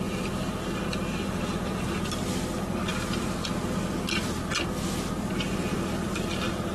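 A few light clicks and taps from handling a small diecast toy car, the sharpest about two-thirds of the way through, over a steady low hum.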